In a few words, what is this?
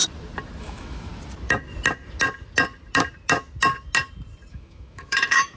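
file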